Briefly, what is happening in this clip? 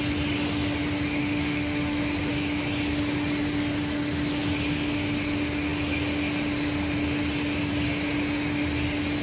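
Aschersleben SZ guideway grinding machine running, its angled grinding head working a workpiece: a steady machine hum with one constant mid-low tone, under a grinding hiss that gently rises and falls.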